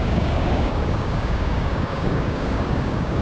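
Wind gusting across the microphone, a low rumbling buffet, over the steady wash of breaking surf.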